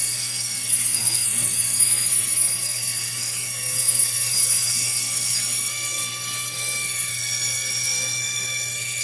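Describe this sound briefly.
Air assist pump and exhaust fan running steadily with a loud hiss and hum while the xTool D1 Pro 40 W diode laser cuts a job, its head's stepper motors adding high whining tones that come and go as it moves.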